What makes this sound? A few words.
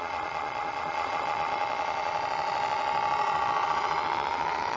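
model locomotive sound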